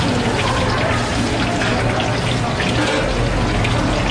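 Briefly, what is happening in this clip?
Battered pieces deep-frying in a wok of hot oil.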